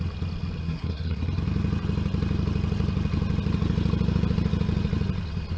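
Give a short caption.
Motorcycle engine running at low speed, picked up by an intercom microphone inside the rider's crash helmet.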